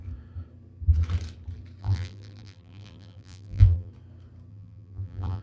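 Thin plastic penny sleeve crinkling as a trading card is slid into it and handled, in four short rustles, the loudest about three and a half seconds in.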